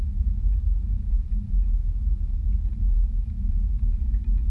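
Wind buffeting the microphone of an action camera mounted on a parasail's frame in flight: a loud, steady low rumble.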